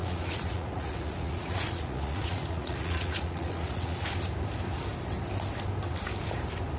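A hand kneading and squeezing raw minced meat mixed with chopped vegetables in a stainless steel bowl: soft wet squishing at an irregular pace. A steady low hum runs underneath.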